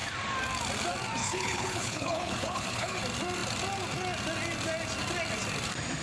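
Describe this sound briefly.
Multi-engine modified pulling tractor launching down the track.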